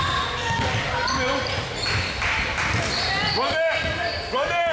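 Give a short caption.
Basketball game sounds echoing in a gymnasium.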